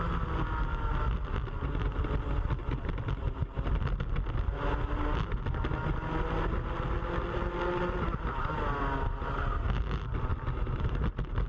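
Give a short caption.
Onboard sound of a two-stroke racing kart engine at race pace, its pitch rising on the straights and falling away into the corners, again and again.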